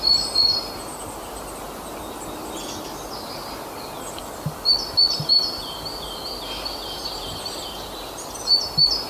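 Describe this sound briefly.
Songbirds singing: short phrases of quick, high chirping notes, repeated with pauses between them, over a steady background hiss.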